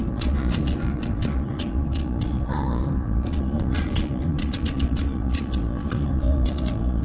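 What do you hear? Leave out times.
Serrated kitchen knife scraping and cutting the spiny peel off a maxixe (West Indian gherkin): a rapid, irregular run of small crisp clicks and scrapes.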